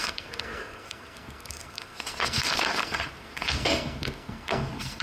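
Paper pages of a LEGO instruction booklet being turned: irregular rustling and crinkling with sharp clicks, densest about two and a half seconds in and again about four seconds in.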